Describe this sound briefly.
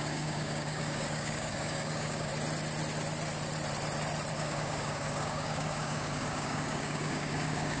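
Petrol-engine-driven pine-cone processing machine running steadily under load, crushing and sieving cones fed continuously into its drum. It gives a constant engine hum with a dense steady noise and a high hiss above it.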